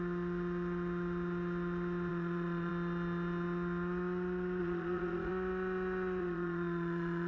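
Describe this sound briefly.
Brushless electric motor and pusher propeller of a Finwing Penguin RC plane whining steadily in flight.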